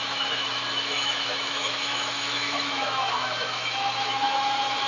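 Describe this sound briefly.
Countertop blender running steadily on its blend setting, its motor churning a thick chickpea mixture into hummus.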